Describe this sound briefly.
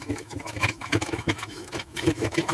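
Scattered small clicks, taps and rustles of hands working stiff wires into a plastic electrical gang box, with a faint steady hum underneath.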